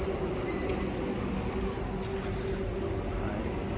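A vehicle engine running steadily, a low, even drone with no knocks or changes.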